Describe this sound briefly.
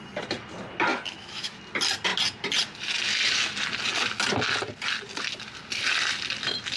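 Steel brick trowel scraping and tapping on clay bricks and mortar while a brick is laid and mortar packed into a tight joint: irregular scrapes and sharp knocks throughout.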